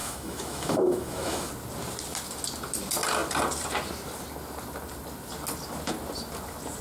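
Scattered small sounds of people writing and handling paper at tables: pen taps, paper rustling and light clicks in a small room, with a louder short thump about half a second in and a burst of rustling a little past the middle.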